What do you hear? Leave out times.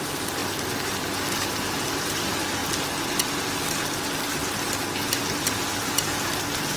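Shredded chayote and garlic sizzling as they are stir-fried in a pan on an induction cooktop: a steady frying hiss with frequent small pops of spattering oil and a faint steady hum underneath.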